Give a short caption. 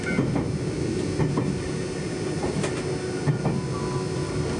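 Nagano Electric Railway limited express Yukemuri train running, heard from on board.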